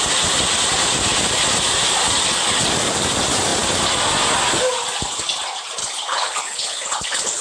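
Water running hard from a bathroom tap or shower, a loud steady rush that cuts off suddenly about four and a half seconds in; a few faint knocks follow.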